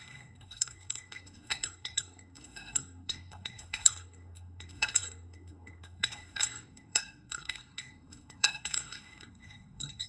Soundscapes > Urban
Small metal tubes clanged and shuffled on concrete arrythmically. Recorded with a Zoom h1n.